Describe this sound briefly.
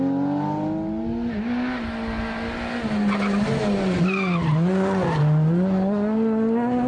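Rally cars at full throttle, one after another: a Porsche 911, a Ford Fiesta S2000 and a Mitsubishi Lancer Evolution. Engines rev high and drop at each gear change, with sharp cracks between shifts and some tyre squeal.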